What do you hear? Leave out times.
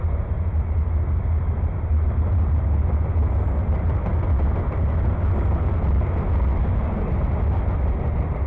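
Long freight train of covered hopper cars rolling past close by: a loud, steady rumble of steel wheels on the rails.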